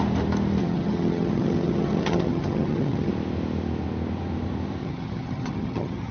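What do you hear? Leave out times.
Caterpillar 320D hydraulic excavator's diesel engine running steadily while the boom and bucket move, with a few sharp knocks.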